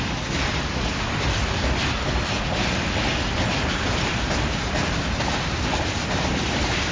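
Empty covered hopper cars of a freight train rolling past close by: a steady, loud rumble of steel wheels on rail with repeated clacks and rattles.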